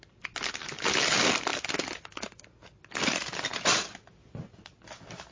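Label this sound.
plastic bag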